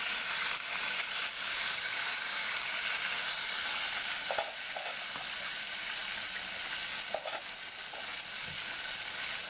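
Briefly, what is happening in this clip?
Green papaya and sardines sautéing in a pan: a steady sizzle as the dish cooks.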